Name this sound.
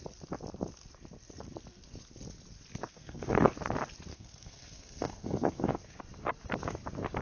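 bicycle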